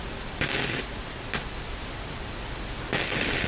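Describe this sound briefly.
MIG welder arc crackling as a bead is run on steel.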